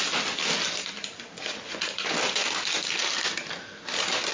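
Packaging being handled and rummaged through, with irregular crinkling and rustling that is loudest in the middle.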